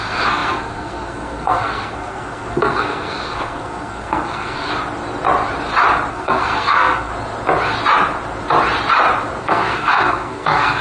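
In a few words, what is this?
drywall knife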